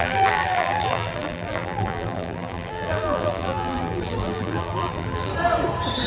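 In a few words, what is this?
ball bounce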